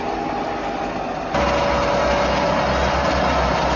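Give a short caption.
Large John Deere tractor diesel engines running under load.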